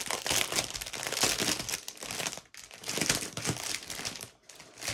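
Small plastic packets of diamond-painting drills crinkling as they are handled and opened, in irregular crackly bursts with two short breaks, a little under three seconds in and again near the end.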